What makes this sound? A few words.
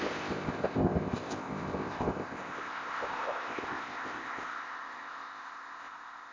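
road traffic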